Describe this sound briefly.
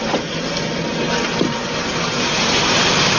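Car engine running steadily as the car moves off.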